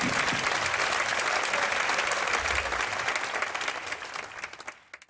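Audience applauding, a dense patter of many hands clapping that fades over the last second or so and cuts off to silence about five seconds in.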